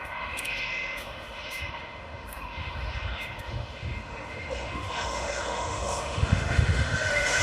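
Airbus A320-family jet airliner on the runway, its engines a steady whine over a low rumble. The sound grows louder near the end as the aircraft comes closer.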